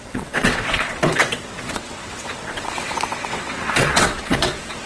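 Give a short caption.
A door being handled.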